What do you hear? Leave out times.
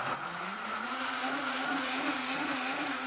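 High-speed blender grinding soaked almonds in water into almond milk.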